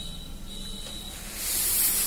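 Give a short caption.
Paper pages of a printed booklet being handled and turned by hand.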